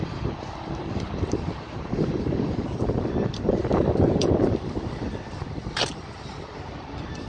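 Wind buffeting the microphone: an uneven low rumble that swells in the middle, with a few faint clicks.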